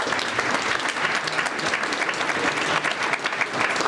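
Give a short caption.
A short hush.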